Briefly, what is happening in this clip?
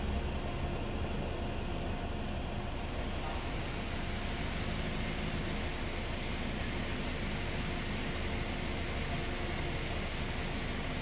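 A small cab-over truck's engine idling steadily while parked.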